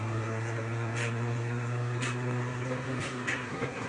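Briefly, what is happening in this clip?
Washing machine drain pump running and emptying water through the drain hose into a laundry sink.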